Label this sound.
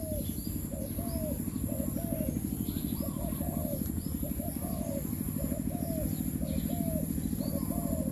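dove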